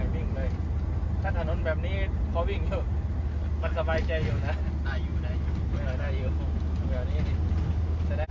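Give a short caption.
Steady low rumble of a van's engine and road noise heard from inside the cabin.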